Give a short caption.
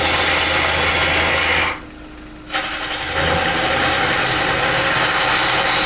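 A gouge cutting a spinning ambrosia maple bowl blank on a Laguna wood lathe: a steady cutting noise of shavings coming off the wood over the lathe's running.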